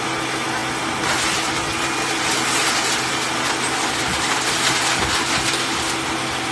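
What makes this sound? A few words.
baler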